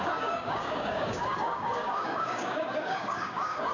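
Theatre audience laughing, with several voices overlapping.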